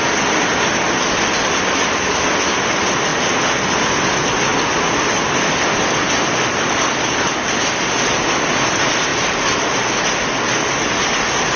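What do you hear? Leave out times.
Hailstorm: hail mixed with rain falling heavily and pelting the ground and surfaces outside, a dense, steady clatter that never lets up.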